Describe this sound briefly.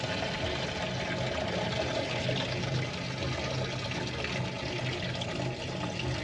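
A steady rush of water runs throughout.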